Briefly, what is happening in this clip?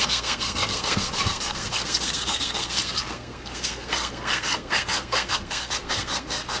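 Sandpaper wet-sanding a primed motorcycle fairing panel by hand with 600 grit.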